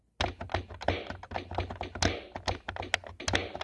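A quick, irregular run of taps, clicks and thunks, several a second, starting about half a second in and stopping just before the end.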